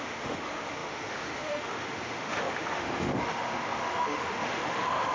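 Steady rushing background noise. It carries a couple of soft knocks midway and a faint, steady high whine through the second half.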